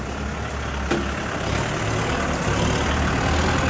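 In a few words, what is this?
diesel engine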